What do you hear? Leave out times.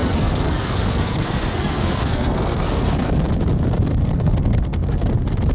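Loud wind rushing over the microphone, with the land-speed-record project motorcycle's engine running under it as the bike passes.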